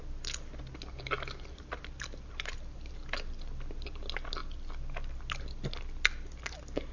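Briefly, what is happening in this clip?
Close-miked chewing of soft boiled dumplings: wet, irregular mouth clicks and smacks throughout.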